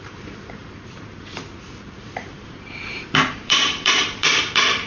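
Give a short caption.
A nut knocked against a hard countertop.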